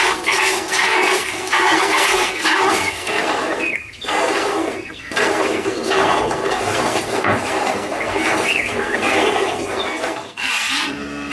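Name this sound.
cow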